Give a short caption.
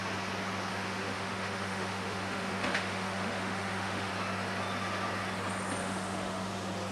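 Steady hum of aquarium pumps and filtration running, two low fixed tones over an even rushing noise.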